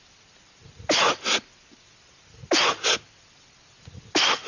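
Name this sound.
heavy breathing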